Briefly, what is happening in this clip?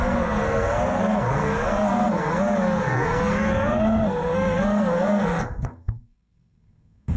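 Impulse RC Alien 6S FPV quadcopter's brushless motors whining, the pitch rising and falling constantly with the throttle.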